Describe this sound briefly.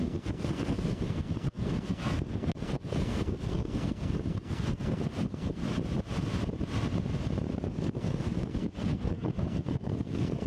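Wind buffeting the microphone of a motorcycle-mounted action camera at about 50 mph, a loud, gusty rush with the motorcycle's engine and tyre noise underneath.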